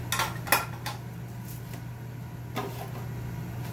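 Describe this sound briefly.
A steady low kitchen hum, with a few scattered clinks and knocks of pots and dishes.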